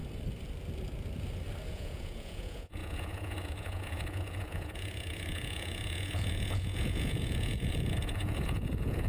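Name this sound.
bicycle ride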